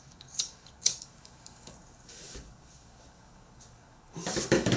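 A pocket lighter clicked three times in the first second to light a glass pipe, then a faint hiss as the smoke is drawn in. Near the end comes a loud burst of breath, the loudest sound here.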